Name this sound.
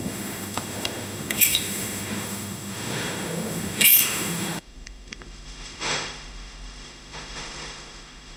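spatula and dish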